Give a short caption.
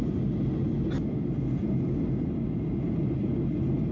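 Airliner cabin noise in flight: a loud, steady drone of the engines and rushing air, with a faint steady high whine above it.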